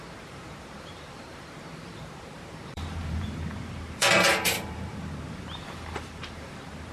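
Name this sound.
metal clink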